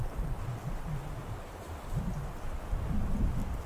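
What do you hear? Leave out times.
A steady outdoor hiss with a few faint crackles from a wood campfire.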